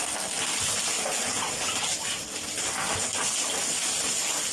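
Shampoo-lathered wet hair being scrubbed with a handheld scalp brush: a steady wet noise with faint repeated strokes.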